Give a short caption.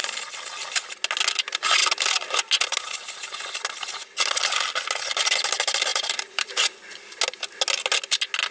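Wire brush scrubbing rusty steel files in quick back-and-forth strokes, scraping rust off.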